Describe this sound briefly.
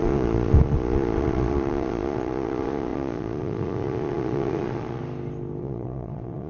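Sentry 10V outdoor warning siren holding a steady tone that slowly fades.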